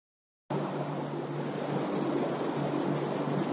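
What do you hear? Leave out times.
Bosch A/C recovery and recharge machine running with a steady mechanical hum and rushing noise.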